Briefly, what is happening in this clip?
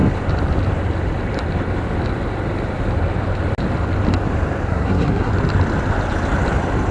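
Motorcycle engine running steadily while riding, with wind noise on the helmet microphone and trucks and cars going by close alongside.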